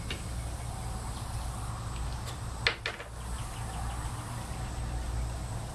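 A flap disc laid on the steel top of a 20 lb propane tank, clacking sharply once about two and a half seconds in, with a lighter tap just after and another near the start, over a steady low hum.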